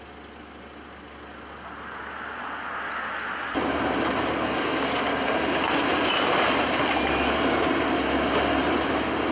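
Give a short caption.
Tracked excavator demolishing a brick building. The engine runs steadily while its grab cracks and crushes timber and masonry.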